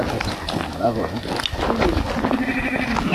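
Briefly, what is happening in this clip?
Sheep bleating.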